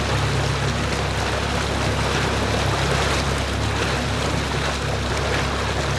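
Boat engine running steadily at low speed, not yet on plane: a steady low hum under rushing water and wind noise.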